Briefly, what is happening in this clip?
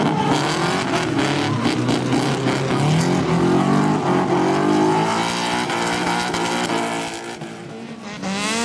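Drift cars sliding on tarmac: engines revving up and down in long swooping sweeps of pitch, with tyres squealing.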